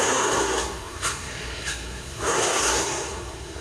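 A woman breathing hard while exercising with a dumbbell: two strong, noisy exhalations about two and a half seconds apart, with a few faint clicks between them.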